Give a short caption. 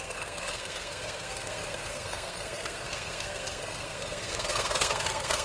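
British Rail Class 50 diesel locomotive's English Electric 16-cylinder engine idling.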